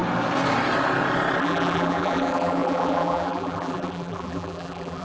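A loud car engine driving past on a wet street, the sound fading gradually over the last few seconds.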